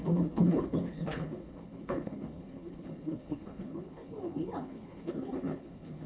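Indistinct low voices in the first second, then faint short squeaks from a very young kitten being held and fed.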